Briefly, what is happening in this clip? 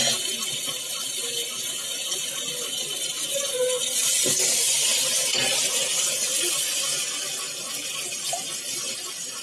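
Onion-tomato masala sizzling in an aluminium kadai while a metal spatula stirs it, knocking against the pan a few times.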